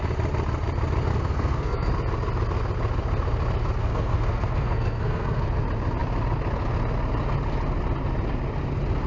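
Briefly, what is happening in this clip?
Diesel-hauled train running on the track.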